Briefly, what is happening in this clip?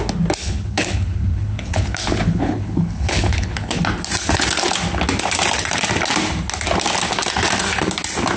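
Clear plastic toy packaging crinkling and crackling as hands handle and open it.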